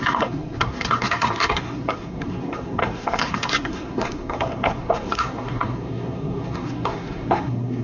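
Thin aluminium foil baking cups crinkling and clicking as one is handled and brushed inside with a silicone pastry brush to coat it with melted butter: a quick flurry of small clicks and rustles for about six seconds, then two sparse taps near the end.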